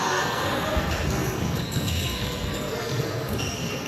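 Indoor youth soccer game in a gym: sneakers squeaking on the hardwood floor and the ball thudding, under the chatter and shouts of players and spectators echoing in the hall.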